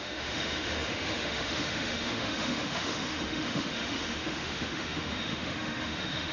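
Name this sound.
steam whistle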